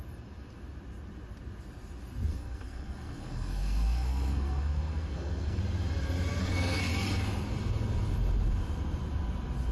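Car engine and road rumble heard from inside the car: quiet while it waits at a red light, then a low rumble swells about three and a half seconds in as it pulls away on the green. A brief hiss rises and fades a little past the middle.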